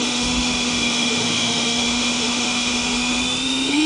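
Cordless drill running steadily as a countersink bit cuts into softwood, its motor whine holding one pitch. Near the end the pitch rises a little.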